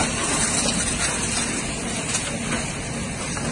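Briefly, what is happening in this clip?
Steady rushing hiss of fire-hose water jets spraying onto a burning building.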